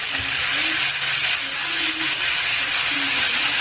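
Chicken feet frying in a pan: a steady sizzle, with one sharp click near the end.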